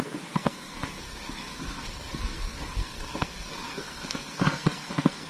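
Baitcasting rod and reel worked during a lure retrieve: scattered light clicks and knocks, a few near the start and a small cluster near the end, over a steady low rumble that comes in about half a second in.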